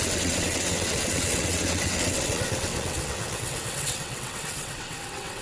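Express passenger train's coaches rumbling over the rails as the tail of the train passes, then fading steadily as it recedes about two and a half seconds in.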